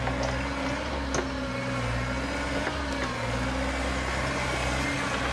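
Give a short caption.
Bobcat E60 mini excavator's diesel engine running steadily under load, its drone wavering in pitch as the hydraulics work the blade attachment. Scattered sharp snaps and cracks of sticks and brush being pushed and dragged along the ground.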